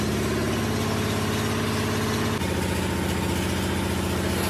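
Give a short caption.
A steady engine-like machine drone, its pitch shifting abruptly a few times.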